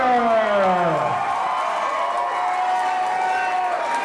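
A fight crowd cheering, with long drawn-out yells: one falling whoop in the first second and a half, then a high yell held on one note to the end.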